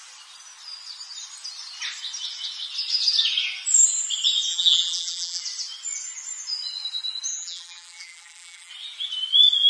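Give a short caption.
Songbird singing.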